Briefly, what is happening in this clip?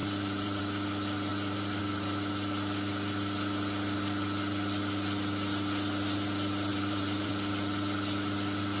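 Myford lathe running steadily under power, a steady hum from its motor and spindle drive.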